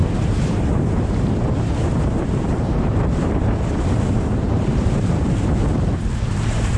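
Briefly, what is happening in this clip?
Steady wind buffeting the microphone on a moving boat, over the rush of water and a low, even hum.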